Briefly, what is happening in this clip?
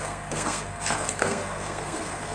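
Metal spoon stirring custard in a steel pot, scraping the sides and bottom in a run of irregular scrapes and light knocks.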